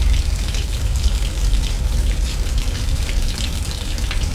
The river Alzette was covered in the 1910s in order to create a new city center on top of it. 100m west the river comes out from the underground, flowing in a concrete canal. Water inflow from a nearby pond.
(Sony PCM D50, Primo EM272)